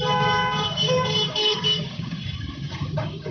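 Vehicle horns honking in street traffic: overlapping steady horn tones sounding for about two seconds near the start, over the low running hum of scooter, motorbike and car engines.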